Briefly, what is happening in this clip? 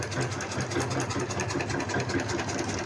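Motor-driven supari (areca nut) cutting machine running: a steady hum from its motor and gearing, with frequent sharp clicks and cracks from the rack-fed cutting mechanism.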